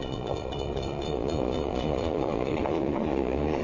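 Diesel shunting locomotive and its train of flat wagons rumbling past close by, wheels clattering on the rails, the rumble growing louder about one and a half seconds in. A level-crossing bell rings rapidly at first and fades out.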